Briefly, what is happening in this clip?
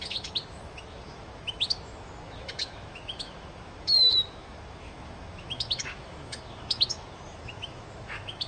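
Small finches chirping and twittering in short, high calls.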